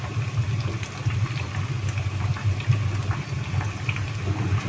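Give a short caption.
Battered tofu sempol on skewers deep-frying in a small pot of hot oil: a steady sizzle with fine, continuous crackling as the pieces fry toward golden.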